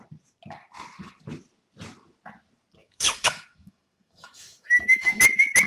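A dog whining in one held, high, slightly rising tone for the last second or so, with a few clicks over it; two sharp knocks come about two and a half seconds in, and soft short noises before them.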